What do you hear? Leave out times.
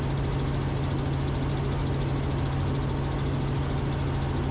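Robinson R44 helicopter in level cruise heard from inside the cabin: the steady drone of its rotors and piston engine.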